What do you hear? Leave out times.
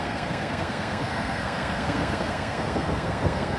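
Ocean surf breaking over a shallow reef, a steady wash of whitewater, with wind on the microphone.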